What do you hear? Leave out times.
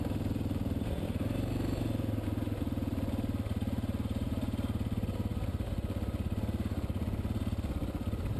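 Suzuki DR650 dual-sport motorcycle's single-cylinder four-stroke engine running as the bike is ridden along a dirt trail, the revs rising and falling several times with the throttle.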